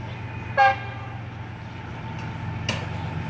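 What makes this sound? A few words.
train horn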